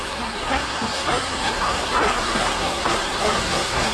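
Steam locomotive with a steady hiss of steam and a handful of short, sharp knocks.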